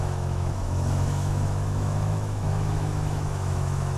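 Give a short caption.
2006 Ducati Monster 620's air-cooled L-twin engine running at road speed under the rider, its note rising and falling several times as the throttle opens and closes.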